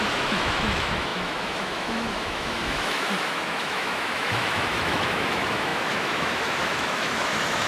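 Sea surf: a steady rush of waves breaking and washing up the beach. The sound cuts out for a moment near the end.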